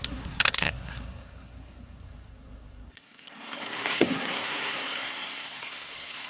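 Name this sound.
tyre crushing objects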